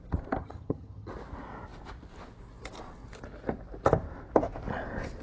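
Irregular clicks, knocks and rustling as a seat belt retractor mechanism is worked by hand into its mount behind the seat, with plastic trim and belt webbing being handled.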